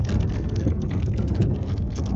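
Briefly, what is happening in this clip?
Inside a moving car.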